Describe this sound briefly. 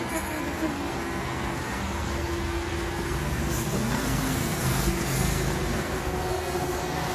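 Street traffic noise: cars and a trolleybus passing along the road, swelling and easing, with faint voices of passers-by.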